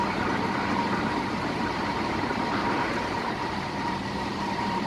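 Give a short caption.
Inside a car cabin at highway speed: steady tyre and road noise on concrete pavement, with the car's engine running and a constant hum.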